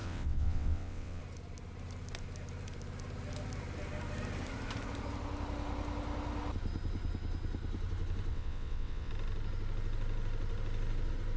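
Can-Am Defender UTV's engine running with a steady low drone, and a loud low thump about half a second in.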